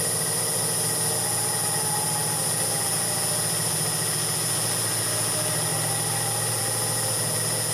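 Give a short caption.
Home-built CNC milling machine milling the profile of an engine cam with an end mill: steady machine noise with a high whine.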